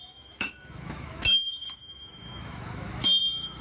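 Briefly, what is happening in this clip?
Hand hammer striking a red-hot steel cleaver blade, cut from a tractor's disc plough, on an anvil while forging it to shape.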